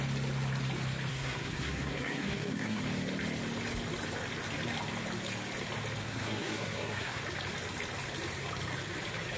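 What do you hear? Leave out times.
Water running and trickling steadily into a fish pond.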